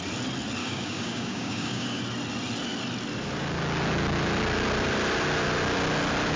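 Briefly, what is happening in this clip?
Multi-engine pulling tractor's supercharged engines running at full throttle during a pull, the pitch climbing as it goes.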